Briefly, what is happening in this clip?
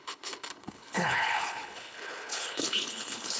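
Water running from a disconnected faucet line through a small tube into a plastic jar under a kitchen sink.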